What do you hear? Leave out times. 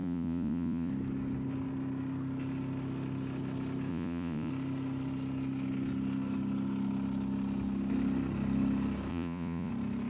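Small boat's outboard motor running steadily with the boat under way.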